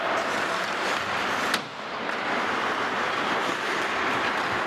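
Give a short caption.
Ice hockey play in a reverberant rink: skate blades scraping the ice in a steady, dense hiss, with a few sharp clacks of sticks and puck.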